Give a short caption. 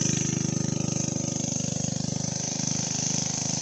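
Single-cylinder 8 hp Briggs & Stratton engine on a homemade go-kart, running under load as the kart pulls away and fades into the distance.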